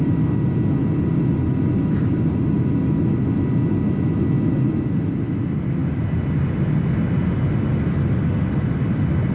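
Jet airliner cabin noise heard from a window seat beside the wing: a loud, steady low rumble of the engines and airflow, with faint steady whining tones above it.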